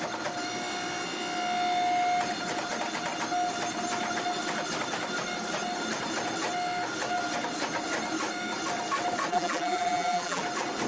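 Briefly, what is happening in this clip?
Hydraulic forging press running as it squeezes a forge-welding-hot canister billet of ball bearings: a steady whine that cuts in and out over a dense crackle of fine ticks.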